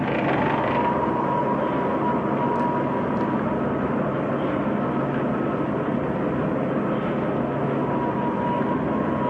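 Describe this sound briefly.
A loud, steady rumbling drone of dense noise over a low hum, in the manner of an industrial ambient film soundtrack.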